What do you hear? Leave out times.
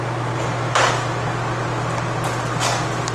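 An electric fan hums steadily.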